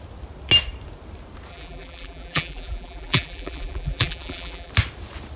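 Six chopping strikes of a short hand digging tool into leaf-littered, stony ground, spaced irregularly about a second apart. The first strike is the loudest, with a brief metallic ring.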